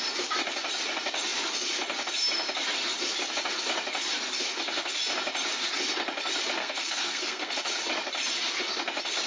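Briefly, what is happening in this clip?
Freight train of new open-top coal wagons passing close by: steel wheels clatter over the rail joints in a steady, loud run of clicks and rumble as the wagons roll past.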